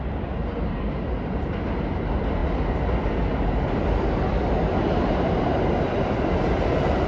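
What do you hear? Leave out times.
New York City subway train running on the track.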